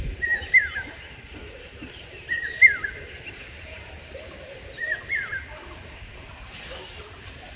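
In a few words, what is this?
bird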